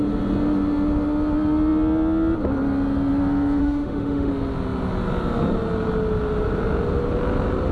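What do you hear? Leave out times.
Kawasaki Ninja ZX-25R's inline-four engine running at high revs under way, heard with rushing wind.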